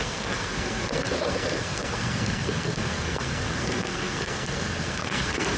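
A few faint, scattered clicks and ticks over a quiet background.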